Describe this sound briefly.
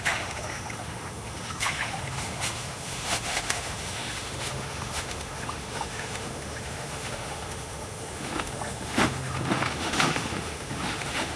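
Water running in a small, shallow field canal, with a low steady hum underneath.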